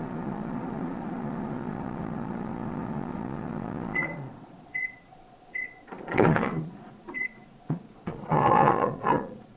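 Microwave oven running with a steady hum that stops about four seconds in, followed by four short beeps of its end-of-cycle signal. Between the beeps the door is opened and a glass dish is taken out, the loudest sounds here.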